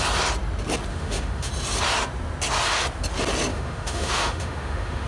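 Wooden spatula rubbing and scraping over a puffed yeasted flatbread in a dry stone-coated frying pan: a string of short swishing strokes as the bread is pushed round in the pan, ending about four and a half seconds in.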